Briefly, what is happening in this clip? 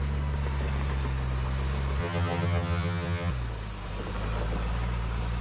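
Toyota LandCruiser 80 Series engine labouring steadily at low speed as the 4WD crawls up a steep, rutted dirt slope.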